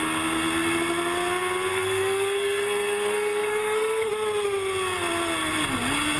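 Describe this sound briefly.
Sport motorcycle engine heard from an onboard camera at track speed, its revs climbing and falling as the bike is ridden through the corners. The pitch drops sharply a few times at gear changes, over a steady rush of wind.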